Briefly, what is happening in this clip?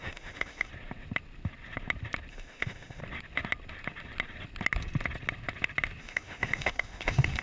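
Downhill mountain bike rattling down a rough gravel and dirt trail, picked up by an action camera worn by the rider: a constant patter of small clicks and knocks, with heavier thumps over bumps.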